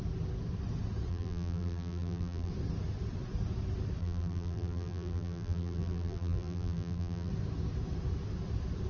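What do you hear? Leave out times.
Steady roar of a paint booth's ventilation airflow with a steady hum, mixed with the hiss of a spray gun as clear coat is sprayed onto a tailgate.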